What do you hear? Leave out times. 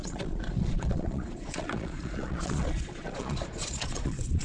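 Wind buffeting the microphone over water slapping a fishing boat's hull, with scattered sharp clicks and knocks from rod and deck handling.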